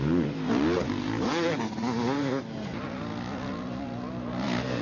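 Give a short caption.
Motocross dirt bike engines revving up and down through the gears as the bikes ride the track, with more than one engine heard at once at times.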